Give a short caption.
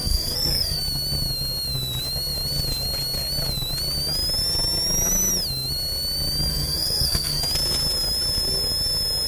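Ford Sierra RS Cosworth's turbocharged four-cylinder rally engine running hard, heard inside the cabin, with a high whine that rises and falls with speed.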